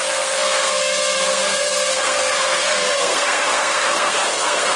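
DJI FPV drone's motors and propellers running steadily in flight, heard up close from the drone itself: a steady whine with a dense rushing hiss.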